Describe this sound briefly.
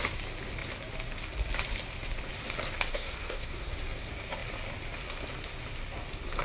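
Hot oil sizzling steadily as pieces of food shallow-fry in an electric hot pot, with sharp crackles and pops here and there.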